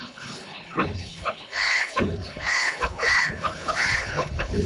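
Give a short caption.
Grey francolin calling.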